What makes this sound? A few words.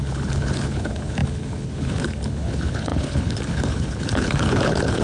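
chicken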